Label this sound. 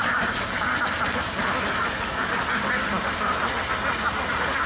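duck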